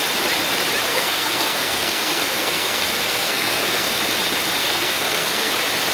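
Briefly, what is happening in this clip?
Steady rushing of a rocky jungle stream below a waterfall, water pouring over stone, with a faint steady high tone above it.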